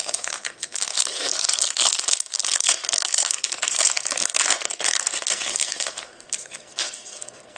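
A foil trading-card pack (2013-14 Panini Totally Certified hockey) being torn open and crinkled in the hands: a dense crackling rustle that eases off about five and a half seconds in, followed by a few faint rustles.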